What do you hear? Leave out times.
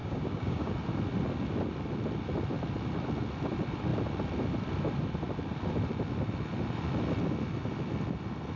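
Steady rumble of a vehicle driving along a road at an even speed, with wind rushing over the microphone.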